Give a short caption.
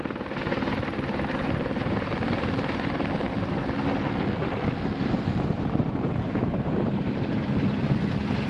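Helicopter flying overhead.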